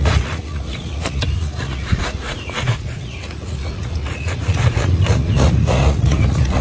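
Kitchen knife blade scraping the skin of a ridged luffa gourd in a series of short, irregular scrapes.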